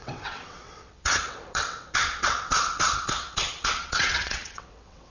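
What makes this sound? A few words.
whelk shell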